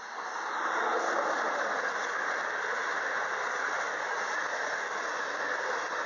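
Passenger train running in alongside the platform, steel wheels on the rails with a high squeal over a steady rush, getting louder about half a second in as the carriages reach the platform. The train is arriving to stop at the station.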